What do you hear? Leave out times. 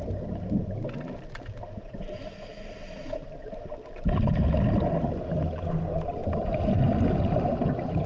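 Underwater sound of scuba diving.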